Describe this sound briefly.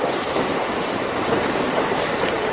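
Steam-hauled passenger train running, heard from beside an open coach window: a steady rush of wheel, rail and wind noise with clickety-clack from the wheels.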